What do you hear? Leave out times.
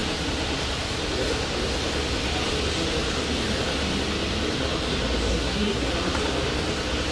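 Steady mechanical noise from a running refrigeration chiller, its condenser fan and compressor.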